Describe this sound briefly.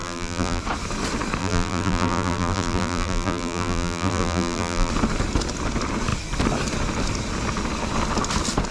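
Enduro mountain bike riding a rough dirt trail: tyres rolling over dirt and stones, the bike rattling, and scattered knocks from bumps, with wind noise on the camera microphone.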